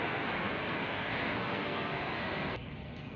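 Steady, even background hiss with no distinct events, dropping to a quieter level about two and a half seconds in.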